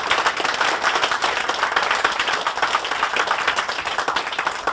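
A room of seated people applauding, many hands clapping together, the clapping thinning out near the end.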